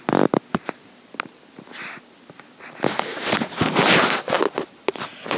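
Stylus tapping and scraping on a tablet's glass screen while drawing: a few sharp taps about half a second in, a longer scratchy run of strokes through the middle, and a few more taps near the end.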